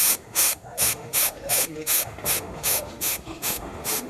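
Aerosol spray-paint can being shaken, its mixing ball rattling in an even rhythm of about two and a half strokes a second, a dozen strokes in all, mixing the paint before spraying.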